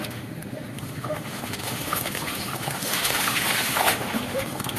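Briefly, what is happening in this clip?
Shallow seawater splashing and sloshing as hands rummage under the surface and haul up a clump of oysters, water pouring and dribbling off it in several surges. There are a few sharp knocks.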